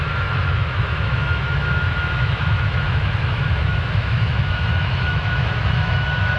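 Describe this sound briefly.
Airplane taking off: engine noise with a steady whine that creeps up in pitch over a heavy low rumble. A rushing noise builds.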